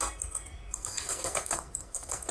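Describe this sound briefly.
Computer keyboard typing.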